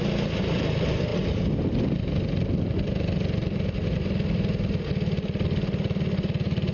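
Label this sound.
kart engine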